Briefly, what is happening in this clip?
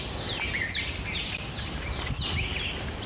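Small birds chirping repeatedly in short quick notes, many of them falling in pitch.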